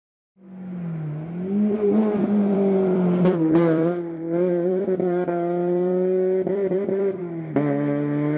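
BMW E30 rally car's engine running hard as it powers through a tarmac corner and pulls away, starting suddenly about half a second in; the pitch dips briefly and climbs back, then holds high and steady. Two sharp cracks come about halfway through, and another near the end.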